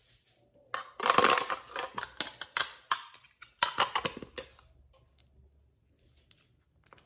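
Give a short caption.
Small hard plastic containers clattering and clicking as they are picked up and handled.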